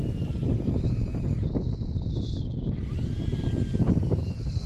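Big-game fishing reel whining under the load of a large hooked fish, a thin high tone that glides up and down, over a steady rumble of wind and boat engine.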